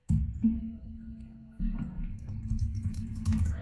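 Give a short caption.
Typing on a computer keyboard.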